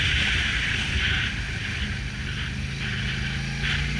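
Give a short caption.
Cruiser motorcycle engine running at road speed under a strong rush of wind noise.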